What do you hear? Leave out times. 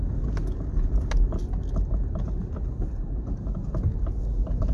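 Inside the cab of a 2005 Toyota Land Cruiser Prado crawling along a rutted dirt track: a steady low rumble of engine and tyres, with frequent knocks and rattles as the vehicle rolls over bumps.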